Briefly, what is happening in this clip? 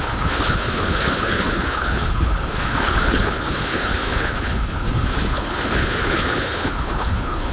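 Baltic Sea waves washing onto a sandy beach, a steady surf, with wind rumbling on the microphone.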